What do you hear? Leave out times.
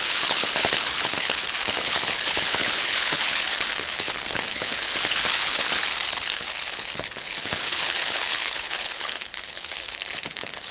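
Ground-level firework fountains giving off a continuous hissing crackle, a dense spray of small crackles.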